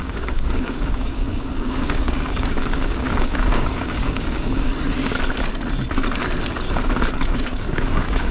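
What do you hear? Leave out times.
Mountain bike ridden fast down a dirt forest singletrack: steady tyre noise on dirt and leaves, with frequent small knocks and rattles from the bike over bumps, and a deep wind rumble on the camera microphone.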